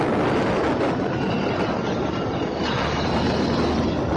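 Motorcycle on the move: wind rushing over the microphone, with the engine running underneath at a steady speed.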